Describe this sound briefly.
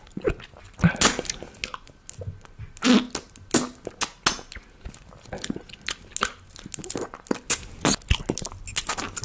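Close-miked wet mouth sounds from sucking on an apple gel candy tube: an irregular run of sharp lip smacks and tongue clicks.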